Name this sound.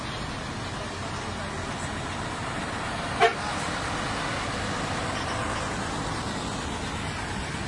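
vehicle horn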